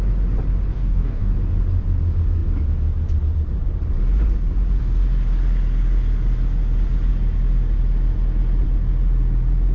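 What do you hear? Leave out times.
Mercedes-Benz Atego expedition truck driving on a wet road: a steady low rumble of its diesel engine and tyres.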